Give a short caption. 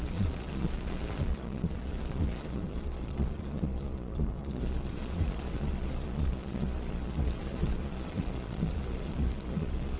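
Heavy thunderstorm rain falling steadily over a constant low rumble.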